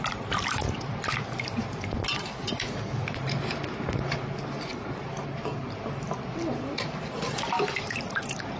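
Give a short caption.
Small kitchen knife scraping and chipping the gritty outer layer off a wet stone held over a steel bowl of water: scattered sharp clicks and scrapes with drips of water.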